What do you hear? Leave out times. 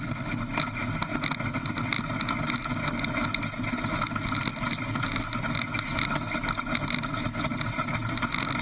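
Wooden iceboat sailing at speed over lake ice: a loud, steady rumble and hiss of its runners scraping the ice, carried through the hull, with wind rushing past.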